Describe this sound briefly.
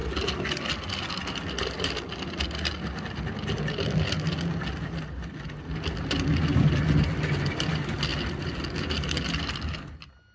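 Roundhouse 0-6-0 electric 16 mm scale locomotive running with its train of tipper wagons, heard from a wagon on the train.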